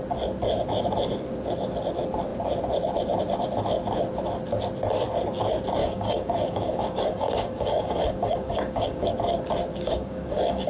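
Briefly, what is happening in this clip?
Stiff brush scrubbing small watch movement parts in a dish of white benzine: quick, irregular brushing strokes with frequent light clicks as the parts knock against the dish, over a faint steady hum.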